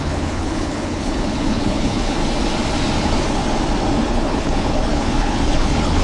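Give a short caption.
Audi S5 sedan driving along a road: a steady low engine hum over tyre and road noise.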